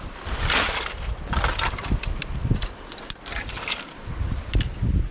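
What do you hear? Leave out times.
A bundle of dry driftwood sticks clattering and knocking together as it is carried and set down on shell and coral gravel, with wind rumbling on the microphone.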